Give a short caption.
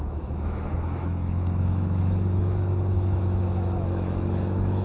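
A motor vehicle driving past on the nearby road.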